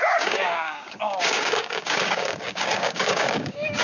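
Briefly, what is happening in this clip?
A protection dog growling and barking as it grips a decoy's padded bite sleeve through a car window.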